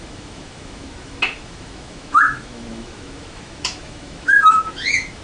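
African grey parrot whistling: a few short, sharp separate notes, then a quick run of rising whistled notes near the end.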